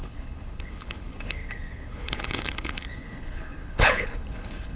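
Plastic snack packet crinkling as it is handled while someone eats from it: short rustling bursts a little after two seconds in and again about four seconds in, with scattered small clicks between them.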